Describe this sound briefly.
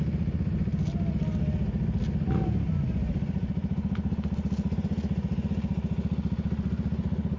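Husqvarna supermoto's single-cylinder engine running at low speed and idling, a steady low engine note.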